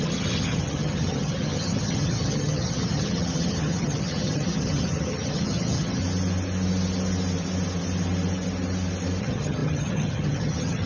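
Gravity-feed airbrush spraying paint: a steady hiss of air through the nozzle over a steady low hum.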